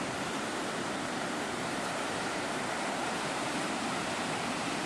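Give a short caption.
Hurricane wind and breaking surf on a beach, a loud, steady rush of noise.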